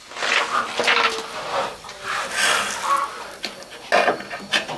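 Irregular scraping and rubbing by hand against a window frame, with a couple of light knocks a little past four seconds in.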